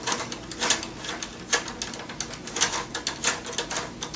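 Plastic clicking from the turning ladder controls of a Bruder 02771 toy fire engine being worked by hand: irregular sharp clicks, bunched into quicker runs in places.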